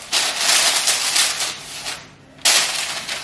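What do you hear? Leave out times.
A sheet of baking paper crinkling as it is pressed down into a metal mixing bowl: a long rustle.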